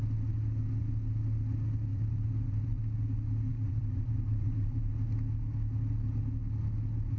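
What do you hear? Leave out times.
Pratt & Whitney turboprop engine and propeller of a Thrush crop-duster running loudly, heard from inside the cockpit.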